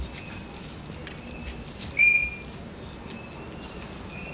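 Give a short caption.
Crickets trilling steadily at a high pitch.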